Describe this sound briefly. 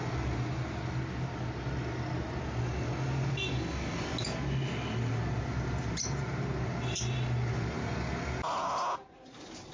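Caged lovebirds giving a few short, sharp, high chirps over a steady low hum.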